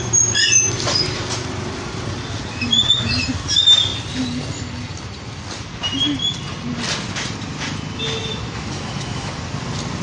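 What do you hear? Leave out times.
Street traffic: motorcycle and light-truck engines running and passing along a narrow market road, over a steady hum, with short high chirps heard a few times.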